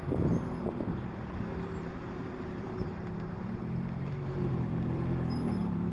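SoloWheel Glide3 (InMotion V8) electric unicycle riding along a sidewalk: a steady hum from the hub motor, with several held tones that step up and down in pitch as the speed changes. A couple of short knocks come about half a second in.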